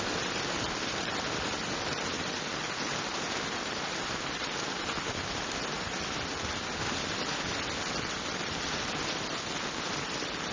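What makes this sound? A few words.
rain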